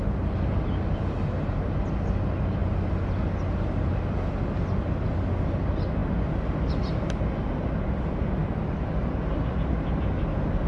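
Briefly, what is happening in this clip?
Large container ship passing close by, its engine running with a steady low rumble.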